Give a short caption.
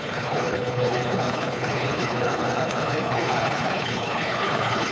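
Military transport helicopter, an NH90 Caïman, with a steady rotor and turbine noise as it comes in low, hovers and settles on the ground with its rotor still turning.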